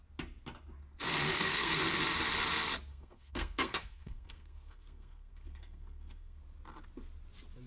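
Cordless electric ratchet running for just under two seconds, backing out a 10 mm bolt on the hybrid battery's cooling fan; a few sharp clicks and knocks of the tool and bolt follow about a second later.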